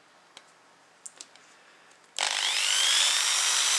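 A few faint clicks, then about two and a half seconds in a small electric drill starts suddenly and runs. Its high whine sags slightly as the bit bores a shallow pilot hole in a wooden guitar headstock for a string-guide screw.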